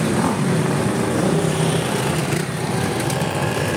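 Many motorcycle engines running together as a column of bikes rolls slowly past, a steady mixed engine drone.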